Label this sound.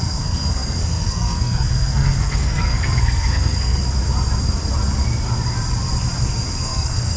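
insects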